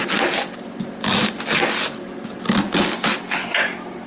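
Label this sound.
vegetable slicing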